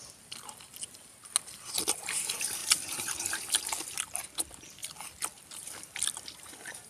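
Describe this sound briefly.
Close-up eating sounds: irregular wet clicks and smacks of chewing, with fingers mixing rice and pork curry on a steel plate.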